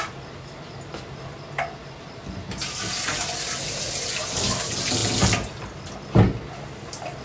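Water running from a tap for about three seconds, starting and stopping abruptly, then a single loud thump.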